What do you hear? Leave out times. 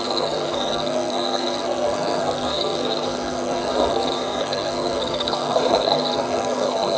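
Night-time wildlife chorus.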